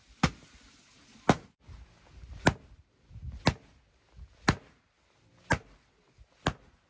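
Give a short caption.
Hand chopping of wood.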